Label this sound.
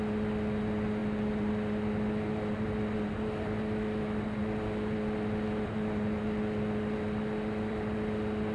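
model airplane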